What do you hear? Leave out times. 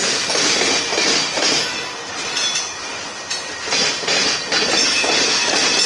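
Covered hopper cars of a freight train rolling past: steel wheels clacking over rail joints with high wheel squeal at times.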